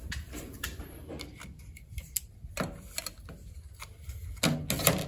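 Handling sounds as a plastic mesh food cover is lifted off a plate of apples: scattered light clicks and knocks, and a louder scraping squeak about four and a half seconds in, over a low steady rumble.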